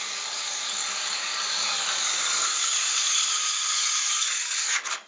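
Handheld circular saw cutting through a wooden sheet in one long, steady pass, stopping about four and a half seconds in.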